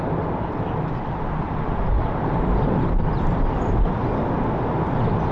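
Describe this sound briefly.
Airbus A330-300 airliner's twin General Electric CF6-80E1 turbofans on approach with landing gear down: a steady jet rush with a faint steady tone, and uneven low rumbling underneath.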